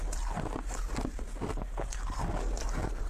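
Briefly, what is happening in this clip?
Reshaped ice coated in buckwheat powder being bitten and chewed: a dense, continuous run of crisp crunches and crackles, with a steady low hum underneath.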